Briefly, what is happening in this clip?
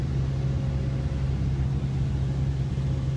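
Light single-engine airplane (Cessna 172R, Lycoming four-cylinder engine and propeller) droning steadily in flight, heard inside the cabin; its note shifts slightly a couple of times.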